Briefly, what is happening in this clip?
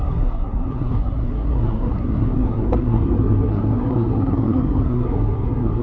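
Honda X-ADV's 745 cc parallel-twin engine running steadily at road speed, with heavy wind noise.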